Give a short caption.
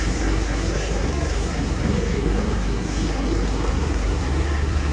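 Steady low drone of a running engine, its pitch shifting slightly now and then.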